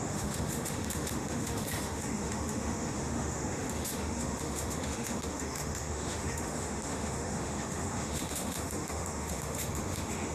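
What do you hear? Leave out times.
Guinea pig chewing lettuce: an irregular run of small crisp crunching clicks over a steady background hiss.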